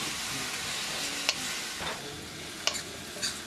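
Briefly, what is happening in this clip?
Instant noodles sizzling in a hot wok as they are stir-fried, a metal ladle scraping and clinking against the pan again and again.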